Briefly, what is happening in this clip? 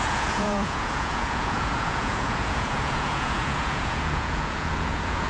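Steady road traffic from cars and buses driving by on a multi-lane city road, tyre and engine noise blending together.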